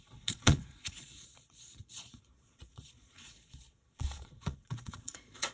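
Hinged clear plastic lid of a MISTI stamp-positioning tool being closed and handled. There is a sharp knock about half a second in, then light clicks and rustles, and a few more knocks near the end as the lid is worked.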